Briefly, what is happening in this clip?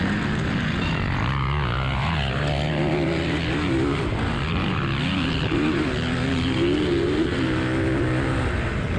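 Several motocross bikes racing, their engines revving up and falling back in overlapping pitches, loud and continuous.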